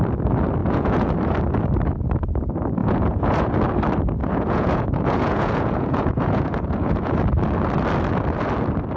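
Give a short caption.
Strong gusting wind buffeting the microphone, a loud, rough rush that surges and eases unevenly.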